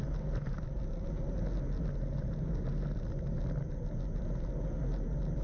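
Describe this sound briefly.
Wind buffeting the microphone and tyres rumbling on asphalt as a Brompton folding bicycle runs downhill on a paved road: a steady low rumble with no breaks.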